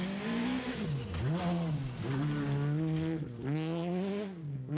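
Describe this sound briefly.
Peugeot 208 rally car's engine revving hard on gravel, its pitch climbing and dropping several times as the driver lifts and changes gear.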